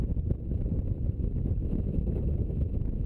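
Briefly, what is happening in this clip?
Steady low wind rush and road rumble on the camera of a Honda Gold Wing motorcycle cruising at speed.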